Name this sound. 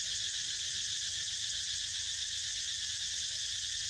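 insects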